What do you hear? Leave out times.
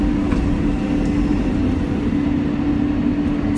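Cat 320 excavator's diesel engine and hydraulics running steadily under load while digging, heard from inside the cab as an even drone with a steady hum.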